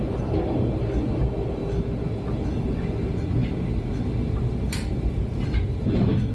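Cabin of a Stadler GTW diesel-electric railcar under way: a steady low rumble of the engine and wheels on the rails, with a sharp click about four and a half seconds in and a louder clatter near the end.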